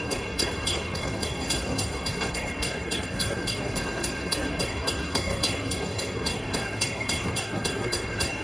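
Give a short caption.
A railroad crossing bell rings in rapid repeated dings while excursion-train passenger cars roll past, with wheels rumbling and clattering on the rail and a steady low hum underneath.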